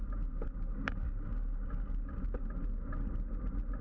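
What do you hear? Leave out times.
Steady, loud wind rushing over the microphone of a handlebar-mounted action camera on a road bike moving at speed, mixed with road noise from the tyres on asphalt.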